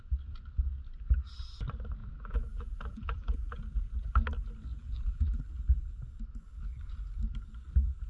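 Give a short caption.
Underwater sound picked up through a diving camera's housing: a constant low rumble and swell of moving water, with scattered small clicks and knocks and a faint steady hum.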